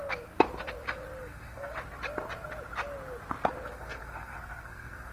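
A dove cooing over and over, a run of short, arching coos that stop about four seconds in. Sharp knocks come through the cooing, the loudest about half a second in, fitting a tennis racket striking the ball.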